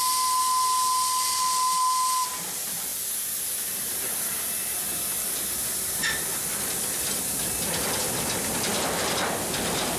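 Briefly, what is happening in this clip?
Orenstein & Koppel narrow-gauge steam locomotive approaching with steam hissing.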